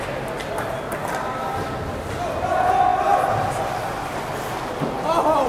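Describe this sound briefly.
Ice hockey game in play at an indoor rink: sharp knocks and thuds of pucks, sticks and players against the boards and glass, scattered throughout, with players' and spectators' voices.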